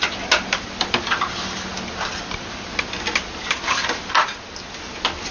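Light, irregular clicks and taps of a deck of playing cards being handled and slid out of its cardboard box, with one sharper click about four seconds in.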